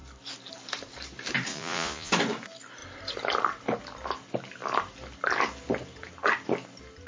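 Repeated gulps of cola swallowed from an aluminium can, about two to three a second, after a short hiss about one and a half seconds in.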